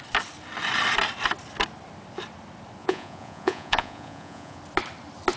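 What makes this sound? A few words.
hammer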